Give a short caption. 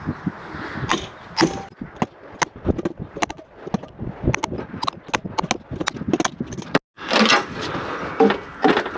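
Repeated sharp knocks of a small axe cutting into a length of ash.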